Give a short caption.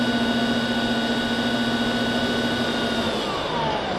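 FPV quadcopter's brushless motors and propellers heard from the onboard camera: a steady high whine.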